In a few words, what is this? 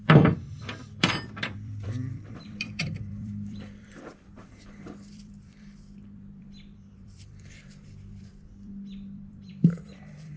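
hammer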